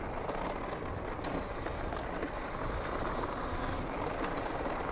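Tyre and wind noise from a Talaria electric dirt bike ridden fast over a rough gravel road: a loud, steady rush with a few small ticks and no engine note.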